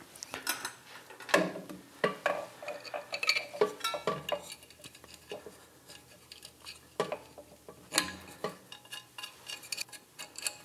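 Irregular metallic clinks, taps and light scrapes of hand tools and screws against the steel motor mounting plate while it is fastened to the lathe, with a few louder knocks among them.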